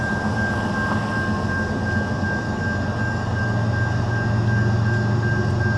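Railroad grade-crossing warning bell ringing in a rapid, even series of dings, over a low rumble from an approaching train that grows louder toward the end.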